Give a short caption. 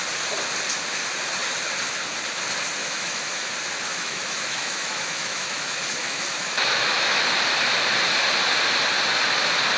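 Steady heavy rain falling on a corrugated metal roof and the ground around it, a dense even hiss with no separate drops standing out.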